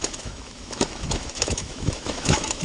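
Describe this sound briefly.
Mountain bike rattling and knocking over a rough, leaf-covered dirt trail at speed, with tyre noise and wind on the microphone; the knocks come irregularly, a few of them sharp.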